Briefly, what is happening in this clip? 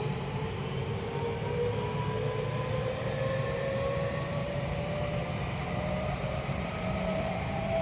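Hitachi IGBT-VVVF inverter and traction motors of a Seibu 30000 series train accelerating, heard from inside the car: several whining tones rise steadily in pitch over the low rumble of the wheels on the rails.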